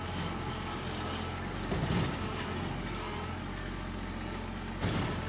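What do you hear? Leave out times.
Compact loader tractor driving over rough ground, its engine running steadily, with scattered knocks and rattles from the machine and loader as it rolls over bumps.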